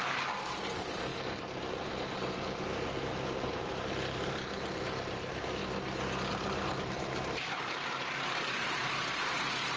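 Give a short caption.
Jansen BX-62RS tractor-PTO wood chipper running steadily, shredding long branches in long stretches of loud rushing and crackling as the wood is pulled in and the chips blow out of the chute. The tractor engine hums steadily underneath.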